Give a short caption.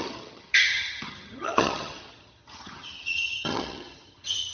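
Tennis rally.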